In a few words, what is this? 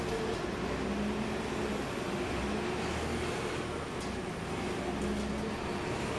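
bus engine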